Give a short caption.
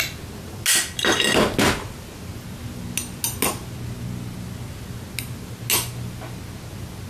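Hand glass cutter scoring a line across a sheet of fusing glass.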